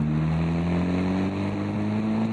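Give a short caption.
Exhaust note of a 2013 Skoda Octavia RS 2.0 TSI turbocharged four-cylinder through a Supersprint catback system with centre pipe, Y-pipe and twin mufflers, heard at the tailpipe as the car accelerates hard.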